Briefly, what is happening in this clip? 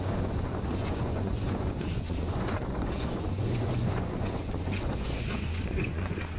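Off-road buggy engine running steadily under load as it drives over a rough track, with wind on the microphone and repeated knocks and rattles from the jolting vehicle.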